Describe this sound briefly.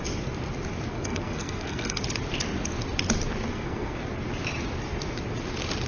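Scattered soft crinkles and clicks of plastic packaging as individual communion servings are peeled open and the bread is taken, over a steady low room hum.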